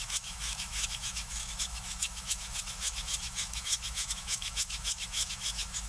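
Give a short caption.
Craft knife blade shaving the wood of a coloured pencil by hand.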